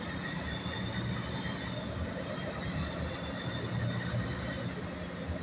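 Steady running noise of a bus heard from inside its cabin: a low engine and road rumble, tyre hiss from the wet road, and a faint high whine that wavers slowly above it.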